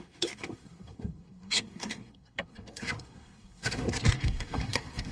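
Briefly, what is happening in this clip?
Hands working a copper gas pipe and its brass compression fitting with spanners.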